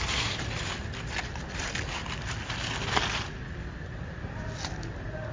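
Dry fallen leaves rustling and crunching with scattered crackles, as if stepped on or shifted by movement. It stops about three seconds in, leaving only a faint steady background.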